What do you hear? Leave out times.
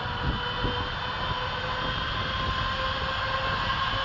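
Boeing 777-300ER's General Electric GE90-115B turbofans running at low power as the airliner rolls on the runway: a steady jet whine whose tones rise slightly in pitch.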